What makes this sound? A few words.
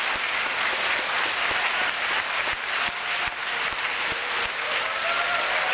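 audience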